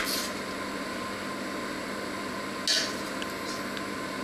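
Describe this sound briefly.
A small kitchen knife clicks and taps against a wooden cutting board now and then as a bulb is peeled and cut by hand, about a dozen irregular light knocks.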